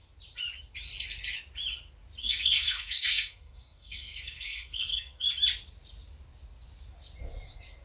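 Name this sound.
songbirds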